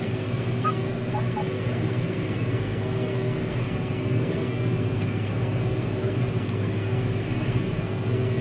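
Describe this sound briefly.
Tractor engine running steadily under load, heard from inside the cab while it pulls a disc harrow through the ground.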